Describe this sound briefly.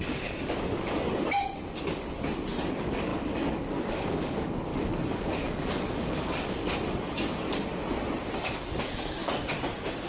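Heritage steam-train carriages rolling through a stone tunnel.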